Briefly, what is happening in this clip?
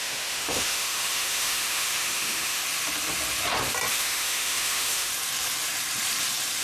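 Bacon sizzling in a frying pan.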